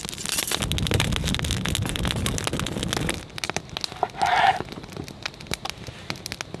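Wood campfire crackling with many small sharp pops.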